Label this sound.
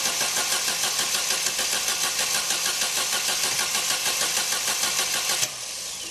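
car engine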